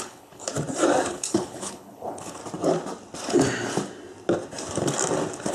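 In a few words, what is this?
paper packing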